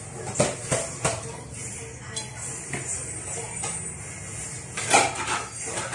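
Metal utensil clinking and knocking against a cooking pot as cooked pasta noodles are lifted and handled, with a louder clatter about four and a half seconds in.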